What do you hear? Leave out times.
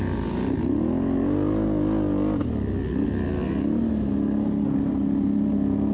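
Off-road vehicle engine running under load on a trail, its pitch repeatedly rising and falling as the throttle is worked and gears change.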